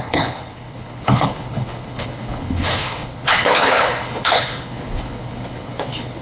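A few sharp knocks and clatters of kitchen things being handled: a wooden spoon knocked against a stainless saucepan, then a plastic sour cream tub and metal tongs set down on the counter, the loudest clatter about three and a half to four seconds in.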